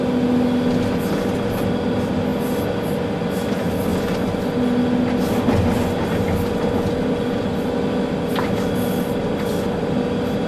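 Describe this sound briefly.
Volvo EC380D excavator's diesel engine and hydraulics working, heard from inside the cab.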